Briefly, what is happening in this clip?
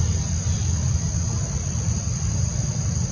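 Steady, high-pitched chorus of insects trilling, over a steady low rumble.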